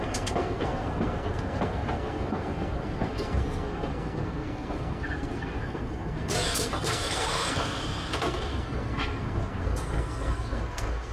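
Metre-gauge diesel railcar of the Chemins de Fer de Provence running along the track, heard from on board, with a steady low rumble and wheels clicking over rail joints. About six and a half seconds in comes a louder burst of clatter as the wheels cross the points and level crossing.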